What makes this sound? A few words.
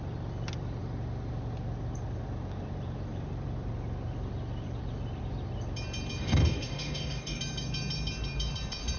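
crossing bell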